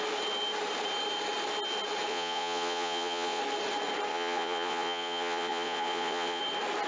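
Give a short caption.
K5 Compact shrink sleeve seaming machine starting up and running.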